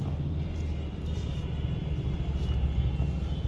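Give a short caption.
Handfuls of soil mix dropped into a plastic pot.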